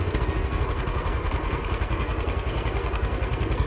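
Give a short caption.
The Rokon Ranger's single-cylinder Kohler engine is pull-started on its recoil starter.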